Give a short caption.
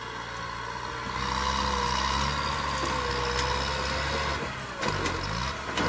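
Kubota tractor's diesel engine working under load as its front blade pushes against a hard termite mound, its pitch rising and falling as the engine is worked.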